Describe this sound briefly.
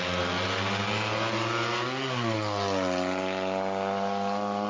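Fiat 126p hill-climb car's small air-cooled two-cylinder engine revving hard under full throttle.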